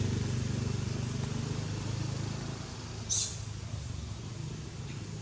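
A motor vehicle's engine drone, steady and low, slowly fading away. A short hiss sounds about three seconds in.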